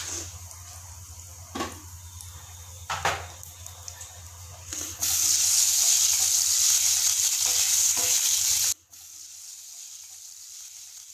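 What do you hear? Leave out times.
Whole spices (cumin, bay leaves, dried red chillies, cinnamon, asafoetida) sizzling in hot oil in a kadai.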